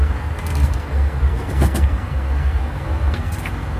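Metal edge guide of a Makita trim router clinking and rattling as it is slotted into the router's base, with a few sharp metallic clicks, the sharpest about two seconds in, over a low rumble.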